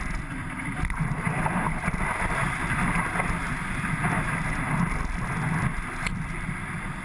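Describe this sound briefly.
Water rushing and splashing against the nose of a stand-up paddleboard, with wind buffeting the board-mounted camera's microphone.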